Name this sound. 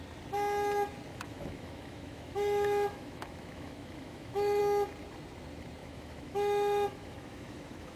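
car alarm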